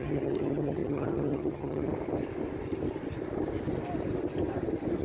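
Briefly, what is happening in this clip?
Wind buffeting a handheld phone microphone, a steady rumble, with a murmur of people's voices in the background.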